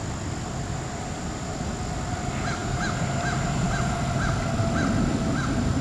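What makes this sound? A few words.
bird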